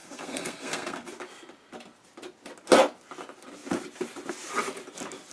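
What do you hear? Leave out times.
Small survival knife slitting the packing tape along a cardboard box, with irregular scraping and rustling of the cardboard and a few sharp knocks as the box is handled.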